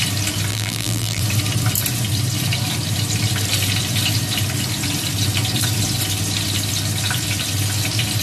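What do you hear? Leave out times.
Tap water running and splashing in a kitchen sink, over a steady low hum.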